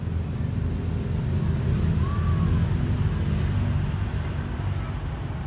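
Steady outdoor background rumble and hiss, with a short faint whistle-like tone about two seconds in.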